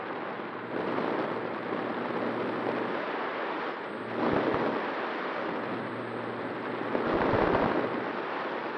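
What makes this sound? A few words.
wind noise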